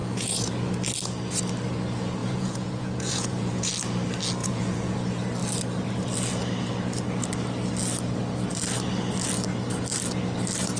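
Emery board filing a capuchin monkey's fingernails, short irregular scraping strokes over a steady low hum.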